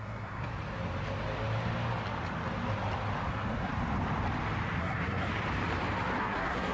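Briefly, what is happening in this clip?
Road traffic going by outdoors.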